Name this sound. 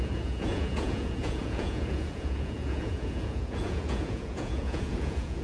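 subway train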